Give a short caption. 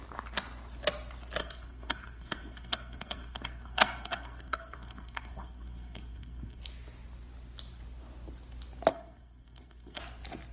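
A dog gnawing a raw lamb leg bone: irregular chewing with sharp cracks of teeth on bone.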